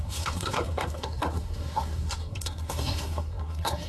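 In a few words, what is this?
junction box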